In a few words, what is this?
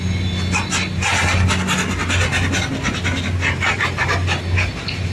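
paintbrush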